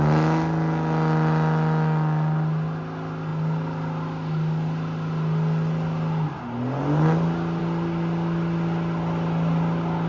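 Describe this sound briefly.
Dodge Ram 4x4 pickup doing a burnout.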